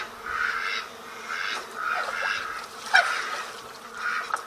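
Domestic geese honking over and over, about one call a second.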